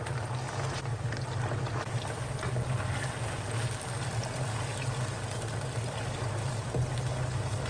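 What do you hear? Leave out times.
Beef strips deep-frying in hot oil in a wok: a steady bubbling sizzle, with a few sharp clicks of the skimmer or spatula against the pan.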